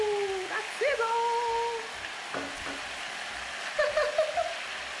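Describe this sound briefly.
Pepper paste of scotch bonnet peppers, onions, garlic and tomatoes sizzling loudly in hot vegetable oil in a pot, frying steadily as it is stirred with a wooden spoon. A voice lets out a few drawn-out exclamations over the sizzle.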